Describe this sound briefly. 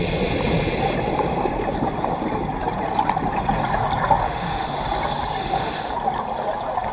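Scuba regulator breathing heard underwater.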